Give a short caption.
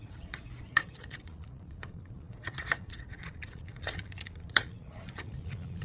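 Two-piece porch post skirting being fitted and snapped together around the base of a post: a scattered series of sharp clicks and taps as the trim pieces are pushed into place.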